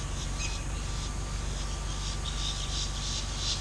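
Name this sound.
insect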